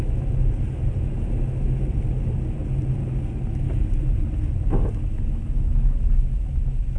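Steady low rumble of a car's engine and tyres heard from inside the cabin while driving over a snow-packed road, with one brief faint sound about four and a half seconds in.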